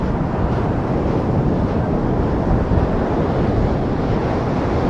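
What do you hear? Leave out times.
Ocean surf breaking and washing up the sand in a steady wash.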